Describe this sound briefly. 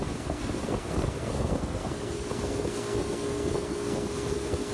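Motorboat running at speed: a steady engine drone under the rush of water and spray along the hull, with wind buffeting the microphone.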